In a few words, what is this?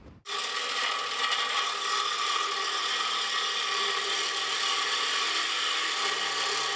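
reciprocating saw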